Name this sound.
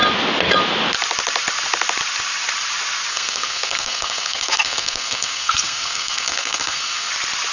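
pick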